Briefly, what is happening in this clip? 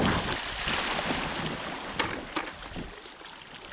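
Wind gusting on the microphone over a steady wash of sea water.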